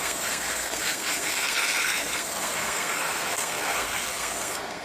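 A short hiss of water misted from a pump sprayer onto the car's paint at the start, then a foam sanding block with 1500-grit paper rubbing over the wet paint to level orange peel, with another hissing stretch about one and a half seconds in and a light knock near the end.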